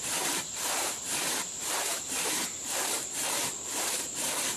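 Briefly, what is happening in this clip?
A two-man 3-foot crosscut saw rasping back and forth through a standing tree trunk, making the felling back cut.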